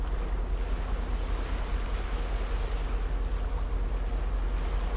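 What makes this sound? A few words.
cruise ship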